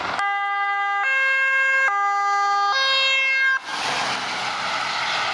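Ambulance two-tone siren alternating between a low and a high note, two full cycles, then cutting off suddenly about three and a half seconds in. After that comes an even rushing noise of the van driving past close by.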